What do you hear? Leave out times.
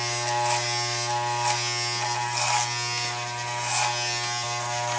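Corded Wahl electric hair clippers running with a steady low buzz while being run through hair, with faint irregular crackles as the blade cuts.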